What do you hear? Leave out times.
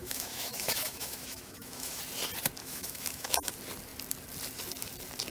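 Plastic foam wrap and tissue paper crinkling and rustling as a small leather wallet is unwrapped by hand, in irregular crackles with scattered sharp clicks, over a faint steady hum.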